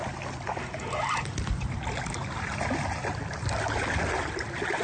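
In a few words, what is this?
water splashing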